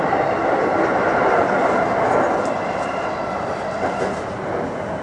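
JR Saikyo Line electric commuter train running into a station, heard from inside the car: steady rolling and running noise that eases a little in the second half as the train slows along the platform.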